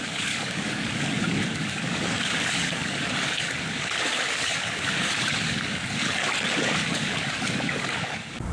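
River water lapping and splashing: a steady hiss of many small splashes that swells now and then.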